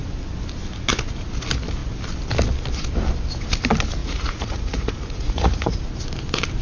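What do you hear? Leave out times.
Hearts of dried gym chalk (Ader brand), made from only chalk and water, crumbling and crunching as they are crushed by hand: a running patter of small crackles with a few louder crunches spread through.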